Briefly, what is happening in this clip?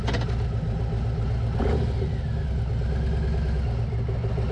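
A vehicle engine idling steadily.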